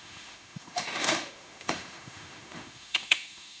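Road bike drivetrain turned by hand and shifted: the chain running, with a noisy burst about a second in and a few sharp clicks as the chain moves across the rear sprockets and up onto the big chainring. The front shift goes cleanly now that the slack has been taken out of the front derailleur cable with the inline barrel adjuster.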